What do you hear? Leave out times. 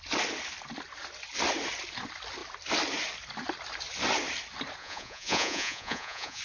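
Water being bailed out of a shallow muddy pool with a plastic bucket.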